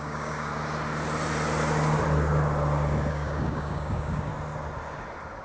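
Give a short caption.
A motor vehicle passing on the road.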